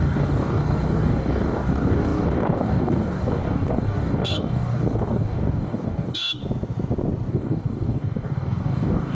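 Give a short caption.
Yamaha R15 V3's single-cylinder engine running steadily while riding.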